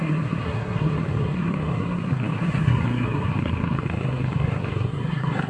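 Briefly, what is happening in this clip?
Small motorcycle engine running steadily under way, heard from the rider's seat.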